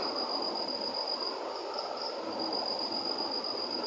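Insects trilling in one steady high-pitched tone, over a faint background hiss.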